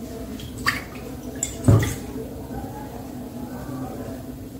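Water poured from a plastic measuring cup into an empty metal kadhai: a faint splash and trickle onto the bare pan, with a soft knock about two seconds in.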